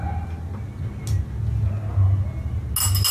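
A short clink about three seconds in, over a steady low hum with a few faint ticks.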